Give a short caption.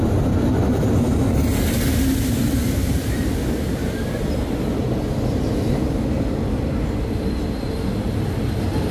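Diesel-hauled passenger train pulling into the station alongside the platform: a steady low rumble of the locomotive and rolling coaches.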